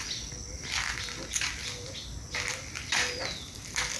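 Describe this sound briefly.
Outdoor rural ambience with faint bird chirps, broken by irregular sharp clicks and taps.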